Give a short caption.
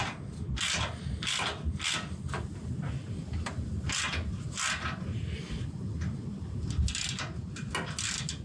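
Hand ratchet turning a 5/16-24 tap into a drilled hole in a steel frame rail.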